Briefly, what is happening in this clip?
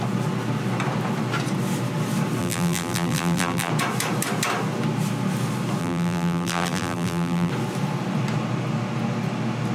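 Scattered bursts of rapid knocking and clattering on a hard surface over a steady low hum.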